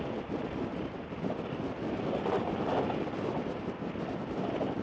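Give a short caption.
Wind buffeting the microphone of a Harley-Davidson V-twin motorcycle at road speed, with the engine running steadily underneath.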